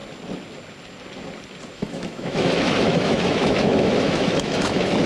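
Film soundtrack of a thunderstorm: steady rain, with a loud roll of thunder setting in about two and a half seconds in and carrying on. A brief hiss is heard at the very start.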